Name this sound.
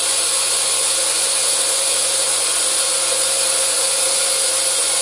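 bandsaw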